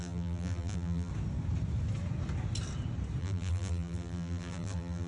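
Steady low rumble of street traffic, with a few sharp clicks and clinks of metal kitchen utensils scattered through it.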